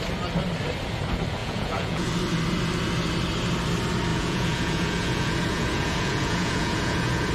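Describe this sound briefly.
High-pressure drain jetter running steadily, its pump motor holding a low hum.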